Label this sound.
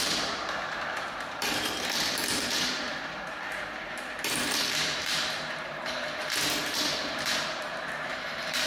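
marble run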